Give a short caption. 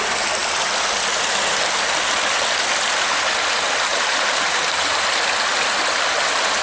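Shallow creek water rushing over stones in a steady, even rush.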